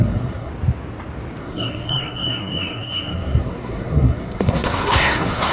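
Water splashing as a person stands up out of waist-deep creek water, starting about four and a half seconds in and the loudest sound here. Before it, a bird gives a quick run of short chirps.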